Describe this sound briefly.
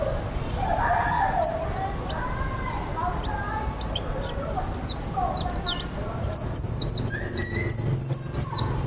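Small yellow cage bird singing rapid runs of short, high, thin notes, each slurring downward.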